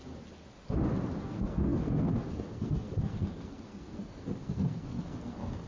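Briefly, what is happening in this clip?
Thunderstorm: steady rain.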